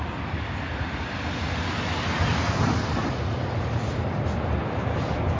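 Street traffic with a steady low rumble, and a vehicle passing close by whose tyre noise swells to its loudest about two seconds in.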